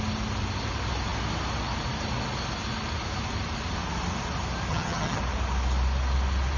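Engines of a tipper lorry, a material feeder and a mini asphalt paver running together: a steady low rumble that grows louder about five and a half seconds in.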